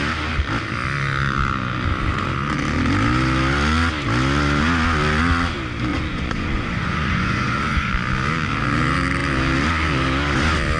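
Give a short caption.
Racing ATV engine revving up and down again and again as the throttle is worked and gears change on a rough off-road trail, heard close from a camera mounted on the machine.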